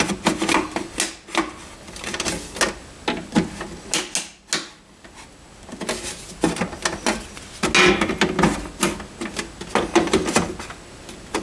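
Irregular plastic clicks and taps as a distribution board's plastic front panel is pressed into place and its plastic fasteners are turned with a screwdriver, with handling rustle between.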